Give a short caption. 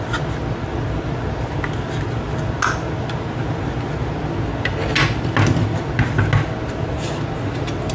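Sealed plastic AC adapter case being pried apart with a plastic pry tool: scattered sharp snaps and clicks as the sealed seam gives way.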